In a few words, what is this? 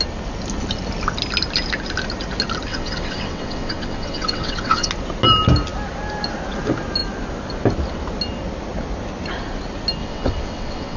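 spoon and bowl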